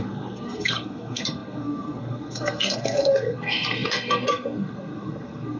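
A can of chickpeas and kitchen dishes being handled: scattered knocks and clinks, with dripping liquid. The clinks bunch up about two and a half to four seconds in.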